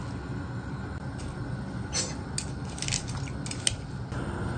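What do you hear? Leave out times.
Water on the boil in a stainless steel pot on a gas burner: a steady low rushing with scattered sharp pops and ticks.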